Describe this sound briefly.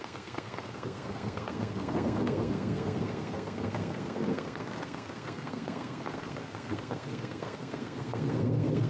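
Steady rain falling.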